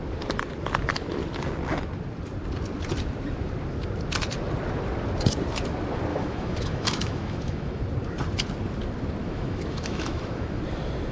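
Steady low outdoor rumble with scattered short, sharp clicks and ticks as fishing hand line, pliers and tackle are handled.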